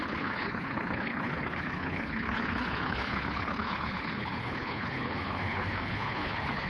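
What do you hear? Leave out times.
Road traffic: cars passing and idling along a highway, a steady wash of engine and tyre noise.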